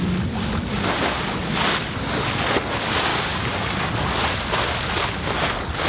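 Bow wave rushing and splashing along the hull of a Sabre 36 sailboat under sail, rising and falling in surges, with wind buffeting the microphone.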